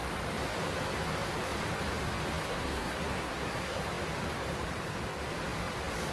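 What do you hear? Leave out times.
Steady, even hiss of background noise, with no other sound standing out.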